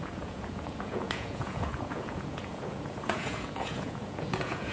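Pot of pork rib soup boiling, with irregular bubbling pops and clicks. About three seconds in, a brief rustle and splash comes as chopped spring onions are tipped into the broth.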